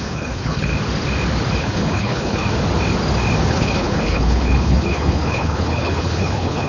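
Cricket chirping faintly and evenly, about two chirps a second, over a low hum.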